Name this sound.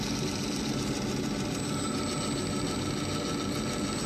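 electric motor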